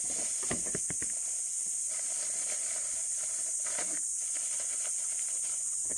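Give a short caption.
Steady high-pitched insect drone.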